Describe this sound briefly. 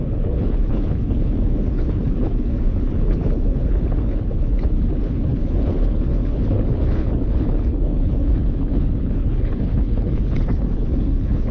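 Steady low rumble of wind buffeting the microphone of a camera riding along on a mountain bike, mixed with the rolling noise of the bike's tyres on the lane.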